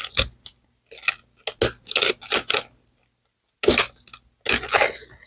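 Small metal strap clasps clicking and clinking against a handbag's metal frame and hardware as a strap is clipped on: a scattered string of short, sharp clicks.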